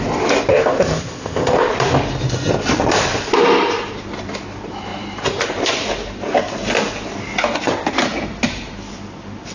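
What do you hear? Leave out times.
Stiff plastic front wheel arch liner of a Renault Captur being pried and bent out of the wheel well by hand: irregular scraping, rubbing and knocking of plastic against the body and suspension.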